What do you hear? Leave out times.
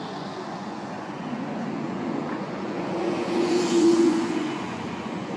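City street traffic at an intersection: vehicles passing one after another, each swelling and fading, including a city bus pulling by close.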